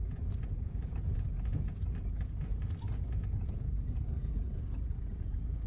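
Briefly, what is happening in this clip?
Engine and road noise from inside the cab of an off-road vehicle driving slowly over rough field, with many loose rattles and knocks as it jolts along.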